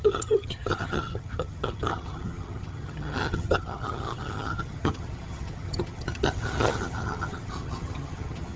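A wounded man's strained panting and gasps while a bullet is treated, with scattered small clicks and scratches, over a low steady hum.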